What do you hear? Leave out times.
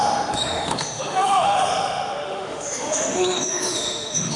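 Pickup basketball game in a gym: a ball dribbling on the hardwood floor, many short high-pitched sneaker squeaks, and players calling out indistinctly, all echoing in the large hall.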